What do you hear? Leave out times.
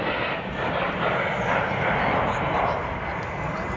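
Jet noise from a Fairchild Republic A-10 Thunderbolt II's two General Electric TF34 turbofan engines as the aircraft flies past: a loud, steady rushing sound.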